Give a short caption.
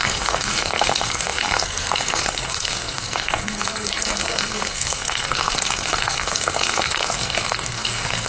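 Small tabletop pot fountain: thin streams of water trickling from a tilted jug into a bowl and splashing into the basin below, a steady patter of fine splashes.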